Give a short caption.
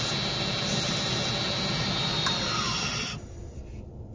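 Sandpaper rubbing against a cherry-wood goblet spinning on a wood lathe: a steady hiss over the lathe's running.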